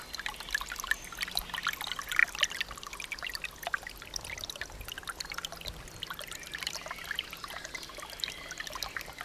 gentle rustle of Bogdanka brook flowing over stones, pebbles, sticks and leaves.
Poznań, Poland, 27 June 2015